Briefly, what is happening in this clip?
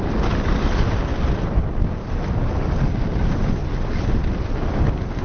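Wind buffeting the microphone of a camera carried down a ski slope, a loud steady rumble.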